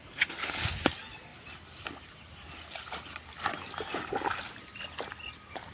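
Hands working wet mud and water at the bank of a small earth irrigation channel: irregular wet slaps, squelches and small splashes, with the loudest ones about a second in and near the end.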